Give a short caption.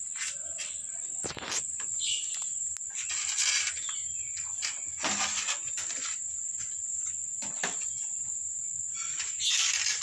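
Cats and kittens eating and jostling on a tiled floor: scattered light clicks and knocks.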